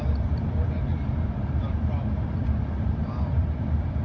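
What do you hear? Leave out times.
Steady cabin noise inside an Embraer ERJ 145 on approach: the drone of its rear-mounted Rolls-Royce AE3007 turbofans and airflow, with a steady low hum.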